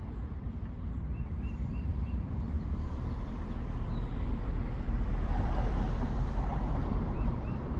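A car passing on the road, its tyre and engine noise building to a peak about two-thirds of the way through and then easing off. A few short bird chirps come through, a group of four early on and two more near the end.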